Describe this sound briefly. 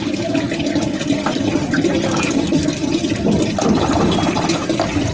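Water poured from a plastic mug over long hair, splashing and dripping onto a wet concrete floor, over a steady run of water throughout.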